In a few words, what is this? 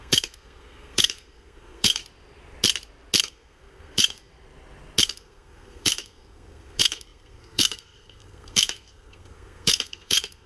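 BB gun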